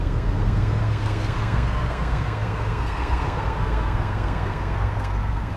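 Street traffic noise: a steady low rumble with a vehicle going by, louder in the middle.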